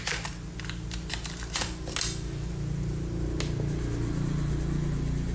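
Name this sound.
crayon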